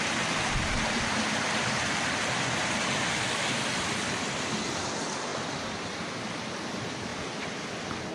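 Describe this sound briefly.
Small rocky brook running over stones.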